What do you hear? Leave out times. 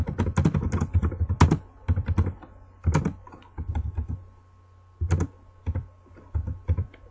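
Typing on a computer keyboard.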